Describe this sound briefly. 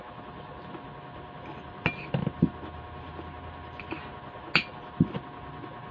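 Metal spoon and fork clinking and scraping against a ceramic bowl as rice and vegetables are scooped up: a handful of sharp clinks.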